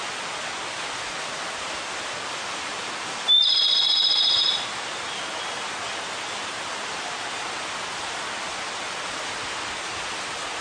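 A flycatcher gives one high, trilled call lasting about a second and a half, starting about three seconds in. A steady hiss runs underneath.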